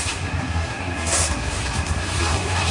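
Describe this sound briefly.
Strong wind rumbling steadily against the car and its tent, heard from inside. A few light knocks and fabric rustles come as someone moves about on the bedding and tent floor.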